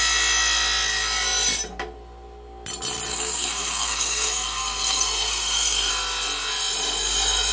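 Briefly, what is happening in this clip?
Porter-Cable bench grinder wheel grinding the edge of a steel lawn mower blade, a loud continuous rasping grind as the damaged, rounded-off edge is sharpened.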